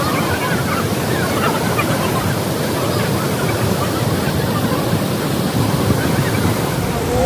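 Steady rush of the Krang Suri waterfall and its stream, an even wash of falling water. A short call that rises and then falls in pitch comes near the end.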